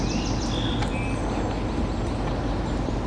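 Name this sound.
bird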